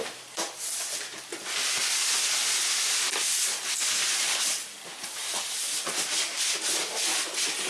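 Corrugated cardboard box rubbing and scraping as it is tilted and handled, with a thump at the very start and scattered light knocks; the rubbing is loudest in the middle.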